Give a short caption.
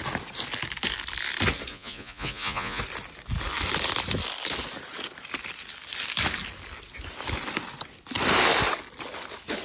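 Collard leaves being snapped off their stalks by hand, a run of sharp snaps and cracks among rustling leaves and plants.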